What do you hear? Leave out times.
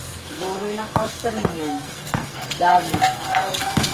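A basketball knocking on a concrete court several times at irregular intervals, over players' voices calling out during play.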